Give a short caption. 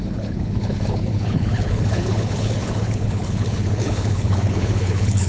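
Spinning reel being cranked steadily on a retrieve, a constant low gear whir.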